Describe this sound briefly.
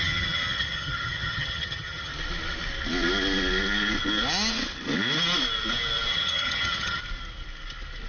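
Dirt bike engine under riding load, revving up and dropping back again and again as the rider works the throttle and shifts gears.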